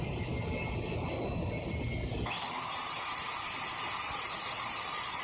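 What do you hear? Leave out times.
Handheld angle grinder grinding a weld on a steel plate: a low rumble.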